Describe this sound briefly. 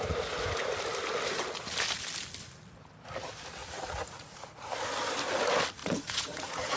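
Plastic snow shovel scraping along wet concrete, pushing slush and ice chunks.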